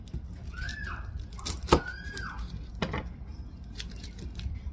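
Knife knocking on a cutting board while slicing onions: a few sharp knocks about a second apart, the loudest about two seconds in. Twice, a short high-pitched voice sound rises and falls.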